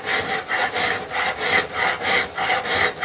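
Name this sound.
hand file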